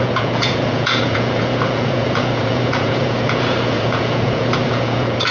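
Small metal mounting bracket handled in the fingers, giving light, irregular clicks over a steady low hum; near the end a quick cluster of louder clicks and rattles as it is brought against the rack frame.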